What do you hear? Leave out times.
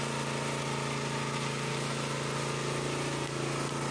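Small engine running steadily at a constant speed, an even drone that holds its pitch throughout.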